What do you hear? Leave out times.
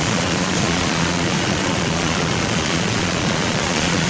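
Steady factory machinery din from a broccoli and cauliflower processing and packing line.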